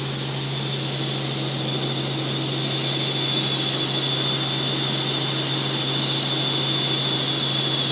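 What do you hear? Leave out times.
Light helicopter in cruise, heard from inside the cabin: a steady low drone from the engine and rotors with a high whine over it.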